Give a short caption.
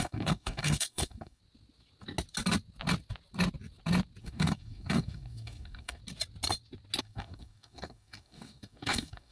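Brass boiler drain being screwed by hand into a brass pressure-tank tee clamped in a vise: metal clicking and rattling in short clusters.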